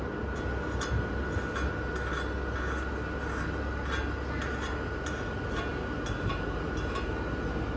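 Light, irregular metallic clinks, around a dozen spread over several seconds, of a stick-welding electrode touching a thin steel square tube, over a steady hum.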